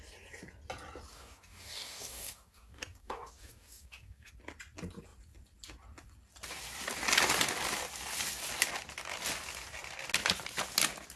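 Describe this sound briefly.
Metal spoons and chopsticks clinking against ceramic bowls and a steel stew pot during a meal, many small separate clinks.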